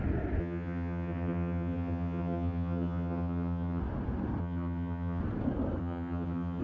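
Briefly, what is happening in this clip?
Steady road and engine noise from inside a moving car, a low rumble throughout.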